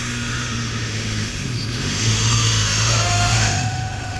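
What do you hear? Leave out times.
ATV engines.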